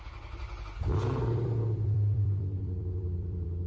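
Maserati GranSport's 4.2-litre Ferrari-built V8 being started through its exhaust: the starter cranks for about a second, then the engine catches with a flare and settles into a steady idle.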